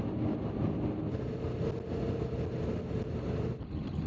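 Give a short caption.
Diesel pickup truck (the 1996 Ford F350 7.3 Powerstroke) driving at highway speed: a steady drone of engine, tyres and wind.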